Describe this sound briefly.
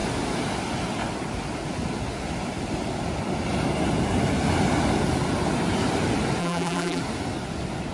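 Sea waves breaking over rocks and washing up a sandy beach.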